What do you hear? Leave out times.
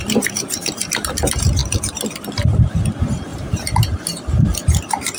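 A utensil stirring thick cream in a glass bowl.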